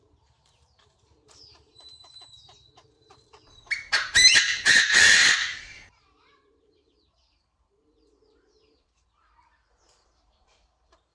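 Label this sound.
francolin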